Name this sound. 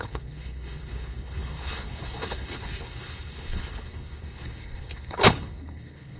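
scooter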